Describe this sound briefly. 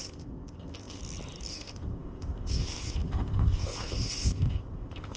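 Spinning fishing reel being cranked to bring in a hooked trout, a mechanical whirring of the reel turning.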